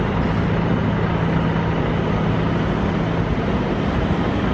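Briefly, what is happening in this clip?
Kenworth semi truck's diesel engine running steadily at low revs as the tractor pulls slowly with a refrigerated trailer, an even deep drone.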